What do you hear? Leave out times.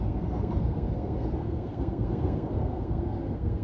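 A São Paulo Metro fleet K electric train pulling out of the platform, running louder as its cars pass, with clicks of the wheels over rail joints and a faint rising motor whine.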